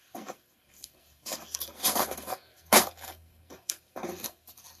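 Cardboard boxes being handled while they are measured: a few short scraping and rustling sounds, with a sharp tap about three seconds in.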